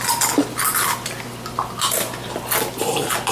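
Person chewing a crisp Pringles potato chip: a run of sharp, irregular crunches.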